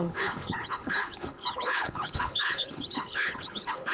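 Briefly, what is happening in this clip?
Newly hatched chicks peeping in an incubator tray: a dense, continuous run of short, high, falling chirps.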